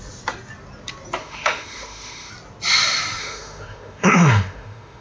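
A few light clicks and a breathy rush on an online-call microphone, then one short, loud cough about four seconds in.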